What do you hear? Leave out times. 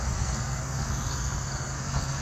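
Late-summer evening chorus of crickets and other insects: a steady, evenly pulsing high-pitched chirring. A low rumble swells and fades underneath.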